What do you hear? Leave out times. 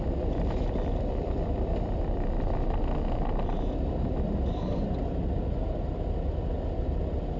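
Land Rover Defender 90's engine running steadily at low speed as the vehicle creeps forward.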